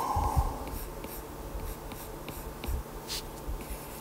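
Stylus tapping and stroking on a tablet's glass screen while drawing lines, heard as a few faint light ticks.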